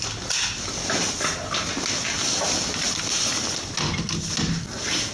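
Scattered metal clicks and knocks as an impact wrench and a combination wrench are set on the lower strut-to-knuckle bolt of a front suspension.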